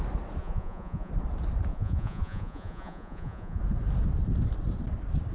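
Wind buffeting the microphone: a gusty low rumble that rises and falls, with a few faint light ticks mixed in.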